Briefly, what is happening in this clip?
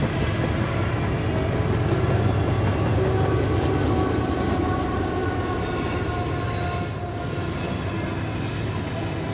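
Freight train of tank cars and covered hoppers rolling past close by. The wheels squeal in several steady high tones over the rumble and clatter of the cars, and a mid-train diesel locomotive goes by.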